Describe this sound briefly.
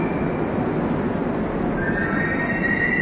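Moscow Metro train running along the station platform, its wheels and running gear making a loud rumble.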